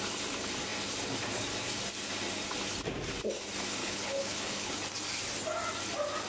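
Rough collie puppy, four weeks old, giving a few short, high squeaks in the second half over a steady hiss, with a soft bump about two and a half seconds in.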